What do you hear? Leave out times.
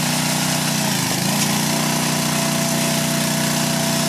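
Small gasoline engine driving the hydraulic pump of a home-built log splitter, running steadily.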